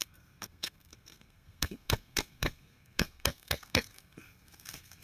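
Steel chisel chipping at rock and packed clay: sharp, short clicks, mostly in two runs of four at about four a second, with a few weaker ones before and after.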